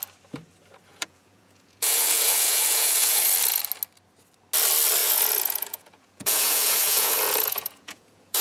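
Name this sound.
power driver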